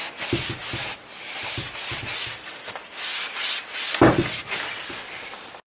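Cloth wiping over a leather steering wheel rim in quick, repeated rubbing strokes, degreasing it with solvent and clearing off sanding dust. There is a brief knock just before four seconds in, and the sound cuts off abruptly near the end.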